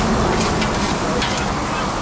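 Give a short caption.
Pork tripe and vegetables sizzling steadily on a hot flat griddle, with many short clicks and scrapes of metal spatulas against the griddle as the food is stirred and tossed.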